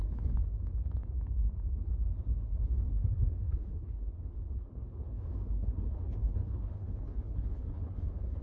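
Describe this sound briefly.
Car's engine and road rumble heard from inside the cabin while driving, a steady low drone with a few faint clicks.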